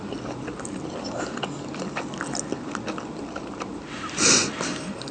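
Close-miked mouth sounds of chewing a bite of waffle: faint small clicks and smacks, with one louder short rush of noise about four seconds in.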